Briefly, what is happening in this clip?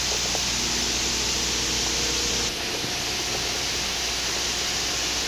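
Steady industrial hum and hiss of a factory hall with induction furnaces running, several steady tones over a broad noise.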